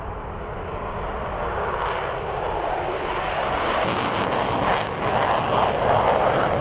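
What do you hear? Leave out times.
F-22 Raptor's twin Pratt & Whitney F119 jet engines at takeoff power, growing louder over the takeoff run with a crackling edge and loudest around liftoff.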